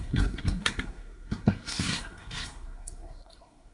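Handling noise from a Bluetooth speaker's circuit board and plastic housing being fitted back together: a quick run of knocks and clicks over the first two seconds or so, then softer scraping and fiddling as a ribbon cable is worked with tweezers.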